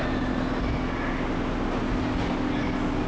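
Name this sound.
machinery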